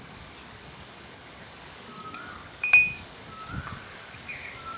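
A steel spoon clinks against a glass tumbler while powdered sugar is tipped in: a few light taps at the start, then one sharp clink with a brief glassy ring about two and a half seconds in. Short bird chirps sound in the background.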